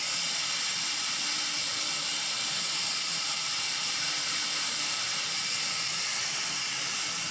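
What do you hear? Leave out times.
TR-1530 CNC router's spindle running with its bit engraving lines into a sheet of board.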